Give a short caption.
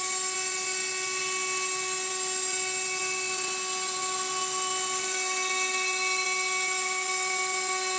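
Esuton ESQH-3015 stone countertop CNC machine cutting a sink opening in a stone slab: its spindle runs with a steady high whine, rich in overtones and holding one pitch.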